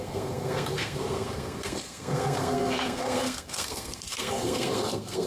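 Blue painter's tape being peeled off a painted wooden cabinet face frame, with short ripping noises as the strips come away, over a steady background hum.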